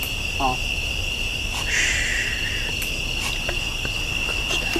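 Steady chorus of night insects, a continuous high-pitched trill, with a brief faint hiss about two seconds in.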